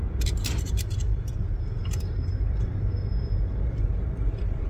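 Light metal clicks and taps of a spanner and screwdriver working a fuel-line fitting on a single-cylinder diesel engine that is not running, over a steady low background rumble. The fitting is being opened to check for an airlock and see whether fuel reaches it.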